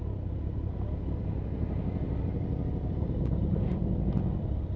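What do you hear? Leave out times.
Motorcycle engine running steadily at low speed as the bike is ridden through slow manoeuvres, heard from a helmet-mounted camera with a low rumble of wind on the microphone.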